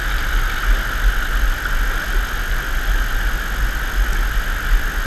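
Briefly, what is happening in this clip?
Steady rush of river current flowing around a wading angler, with a constant low rumble underneath.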